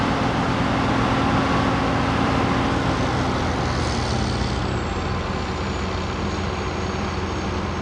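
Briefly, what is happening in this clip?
John Deere tractor engine and the pull-type forage chopper it drives, running steadily while chopping standing corn for silage.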